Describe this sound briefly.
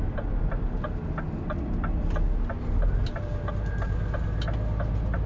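Scania R520 truck engine running on the move, its low note swelling and easing with load.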